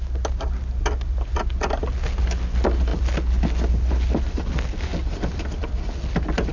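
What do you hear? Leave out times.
A small Phillips screwdriver unscrewing a screw from plastic dashboard trim: faint, scattered clicks and ticks over a low hum.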